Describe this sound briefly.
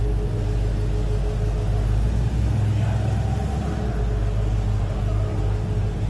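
A vehicle engine running steadily with a low rumble.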